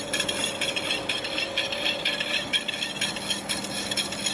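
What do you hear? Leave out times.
Slitting saw on a milling machine cutting through a steel ring under coolant.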